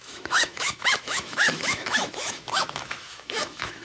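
A zipper being pulled back and forth in a quick run of short zips, about three a second.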